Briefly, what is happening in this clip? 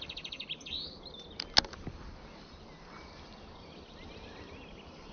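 Songbirds singing in short bursts of rapid trilling over a steady outdoor background.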